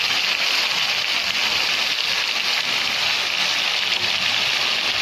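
Sliced onions with garlic and ginger paste frying in hot oil in a karai, a steady even sizzle.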